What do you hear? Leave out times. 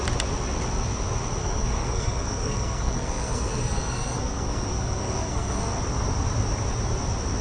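Steady high-pitched chorus of insects over a low outdoor hiss.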